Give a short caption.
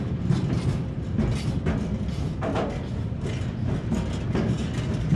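Mixed freight train's wagons rolling past close by: a steady low rumble of steel wheels on rail.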